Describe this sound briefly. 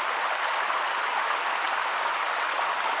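Small stream running over rocks in little cascades: a steady, even rush of water that never changes.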